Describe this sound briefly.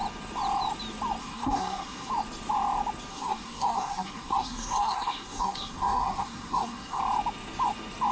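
Bush ambience.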